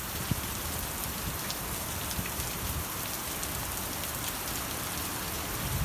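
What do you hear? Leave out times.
Heavy thunderstorm rain pouring steadily. A few brief low rumbles swell up over it.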